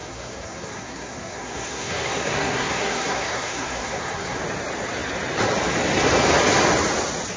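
Ocean surf: waves washing in as a steady rush, with one wave swelling louder about six seconds in and then easing off.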